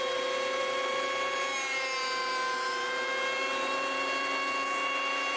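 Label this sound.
electric planer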